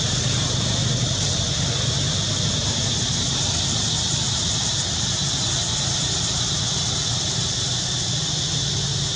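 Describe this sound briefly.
Steady, high-pitched chorus of insects, with a low hum underneath.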